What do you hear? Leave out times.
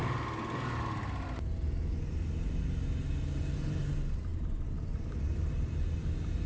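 Subaru EJ205 turbocharged 2.0 L flat-four engine revved in the engine bay, its pitch rising and falling.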